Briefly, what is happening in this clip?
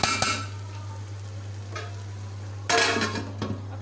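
A metal spatula clanks and scrapes against an aluminium pot of rice.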